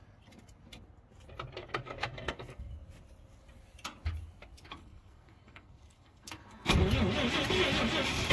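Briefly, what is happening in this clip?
1950 Chevrolet 4400 truck's inline-six engine being started: a few clicks and a short rattle.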